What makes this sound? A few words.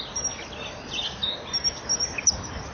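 bird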